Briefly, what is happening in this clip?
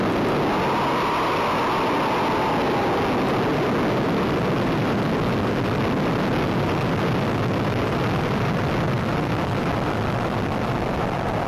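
Onboard audio of an Apogee Katana high-power rocket launching on a J540R solid-fuel motor.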